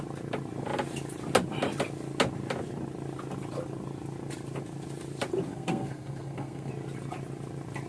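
Steady low hum of a small motor, with a few short knocks and scrapes as a fishing hand line is hauled in hand over hand.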